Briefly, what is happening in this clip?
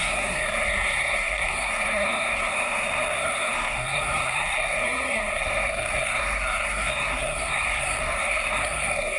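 Sport motorcycle's inline-four engine under way, its note rising and falling as the throttle opens and closes through a run of curves, with wind rushing over the microphone.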